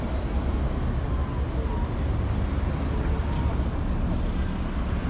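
Urban street ambience: a steady low rumble of road traffic, with faint voices of people nearby.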